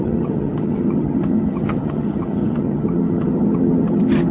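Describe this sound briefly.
Car engine and road noise heard from inside the cabin while driving slowly, a steady low rumble with a few light clicks.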